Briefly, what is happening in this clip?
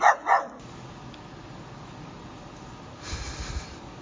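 A small dog barking in a quick run of about seven sharp, high yips.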